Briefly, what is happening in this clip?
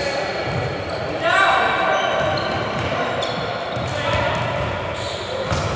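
Indoor volleyball play in a large gym hall: sharp hits of the ball and bounces on the hardwood floor, with players' shouted calls in bursts, all echoing in the hall.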